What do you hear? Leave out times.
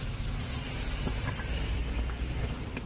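A steady low engine rumble, with a few light clicks of metal parts being handled.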